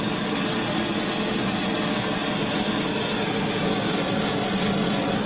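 Handheld gas blowtorch burning with a steady, unbroken rushing noise as its flame heats a long steel rod.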